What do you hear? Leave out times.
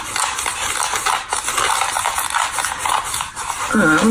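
A wooden craft stick stirring coarse, gritty sand into white glue in a plastic tub, making irregular scraping and grinding strokes.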